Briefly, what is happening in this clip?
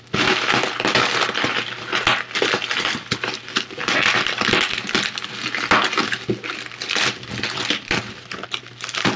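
Plastic bubble wrap being crinkled and peeled off a boxed toy, a dense crackling broken by many sharp clicks.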